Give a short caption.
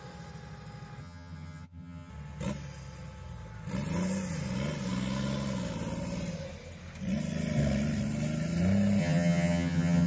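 Off-road competition vehicle's engine revving up and easing off again and again under load.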